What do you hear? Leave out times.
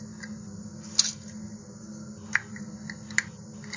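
Plastic fins of an Estes Solo model rocket being pried out of the slots in its plastic fin can after a dry fit.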